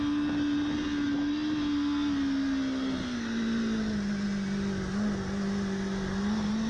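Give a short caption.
Motorcycle engine running under load, its pitch climbing and dropping again several times as the throttle is opened and closed, over a steady rushing noise.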